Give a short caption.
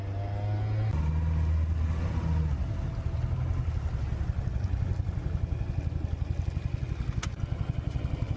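Mercury outboard motor running on a fishing boat as it gets under way, its pitch stepping up and down a few times.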